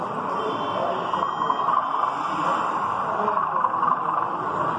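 Steady background chatter of many people in an exhibition hall, with no single voice standing out.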